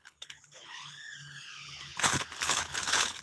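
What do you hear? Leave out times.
Plastic sachets of Bear Brand powdered milk crinkling as a hand shuffles through a pile of them, in two bursts with a quieter lull between.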